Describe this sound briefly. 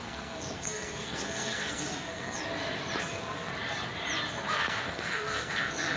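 Small birds giving short, high chirps over and over against steady outdoor background noise.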